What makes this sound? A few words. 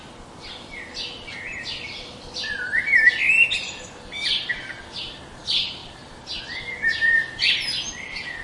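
bird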